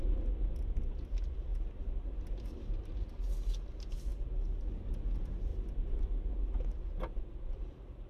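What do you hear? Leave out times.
Car driving slowly up a multi-storey car park ramp, heard from inside the cabin: a steady low engine and road rumble with a few faint clicks and rattles.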